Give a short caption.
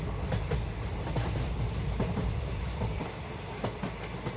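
Singapore MRT North-South Line train running: a steady low rumble with scattered clicks and rattles.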